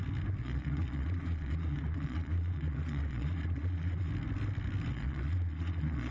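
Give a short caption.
Steady, loud low rumble of wind and road vibration picked up by a seat-mounted GoPro on a moving bicycle.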